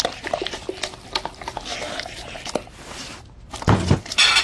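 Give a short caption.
A large long-haired dog clambering over a set dinner table and eating off the plates.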